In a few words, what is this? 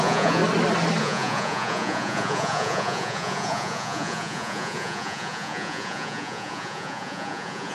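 ambient noise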